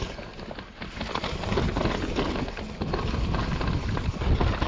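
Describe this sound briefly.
Mountain bike ridden fast down rocky singletrack: tyres crunching and rattling over loose stones and rock, with knocks and clatter from the bike, under a steady rumble of wind buffeting the camera microphone.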